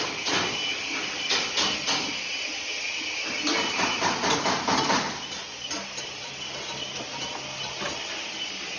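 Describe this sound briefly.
Aerial work platform lift lowering: its motion alarm sounds a high steady beeping over a hiss.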